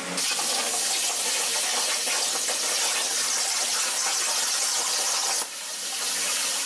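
Air plasma cutter (Everlast PowerPlasma 60S with a Trafimet S75 machine torch) cutting 16-gauge steel at 60 amps: the arc fires about half a second in with a loud, steady hiss that cuts off sharply about five and a half seconds in. Before and after the arc, a quieter rush of air with a steady hum.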